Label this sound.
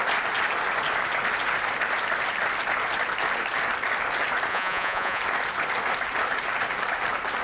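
applause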